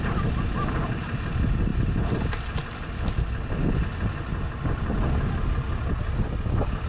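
Fish-stocking truck's engine running with a steady low rumble.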